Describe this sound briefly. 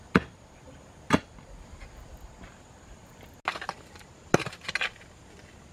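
Digging hoe chopping into hard, stony soil.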